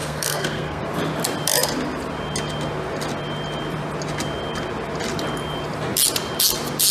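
Hand rivet-nut setting tool being worked to set threaded inserts in a panel: a few short mechanical clicks early on, then a quick run of about five louder strokes near the end.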